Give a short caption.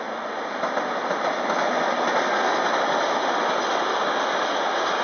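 Container freight train hauled by a Siemens ES64F4 electric locomotive rolling past.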